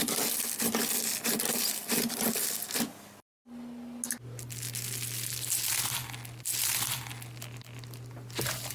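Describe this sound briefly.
Hands squeezing, stretching and pressing slime.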